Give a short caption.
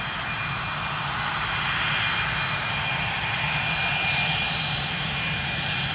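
A car's engine idling as a low, steady rumble.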